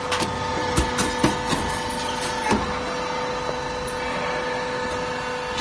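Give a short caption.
Cable tray roll forming machine running.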